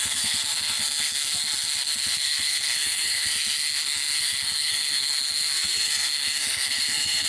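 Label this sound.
scooter engine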